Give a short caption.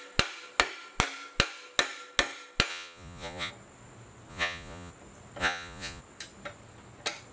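A hammer tapping the green end cover of a 10 kW generator onto its housing to seat it.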